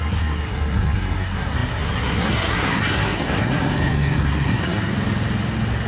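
Steady road-traffic rumble, swelling about two and a half seconds in as a vehicle goes by.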